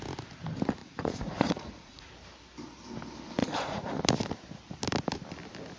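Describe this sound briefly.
Pages of a comic album being handled and turned by hand: scattered, irregular sharp paper crackles and taps.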